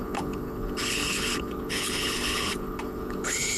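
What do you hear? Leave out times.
Cordless drill running in a few short bursts.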